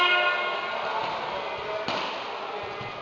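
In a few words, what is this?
horn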